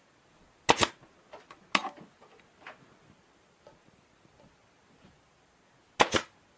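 Pneumatic air stapler firing staples through the deer hide into the mount's wooden backboard: three sharp shots, about half a second in, a second later, and again near the end, with faint handling clicks between.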